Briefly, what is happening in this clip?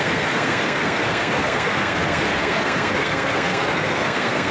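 Steady rush of a muddy river in flood, swollen by heavy rain and running high under a low bridge.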